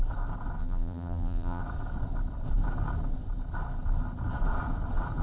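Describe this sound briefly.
Wind rushing over an action camera's microphone on a windsurf rig while the board planes across choppy water, with occasional thumps.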